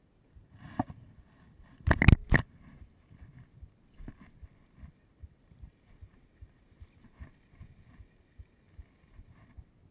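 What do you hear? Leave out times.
Handling knocks on a small fishing boat.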